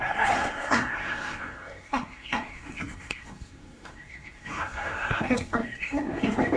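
Broody hens sitting on eggs clucking at an approaching hand, the calls of hens defending their nest. The calls come in two runs, one at the start and a longer one through the second half, with a few short sharp clicks between them.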